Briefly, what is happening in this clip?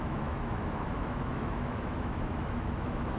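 Road traffic going by, a steady rumble and hiss of vehicles.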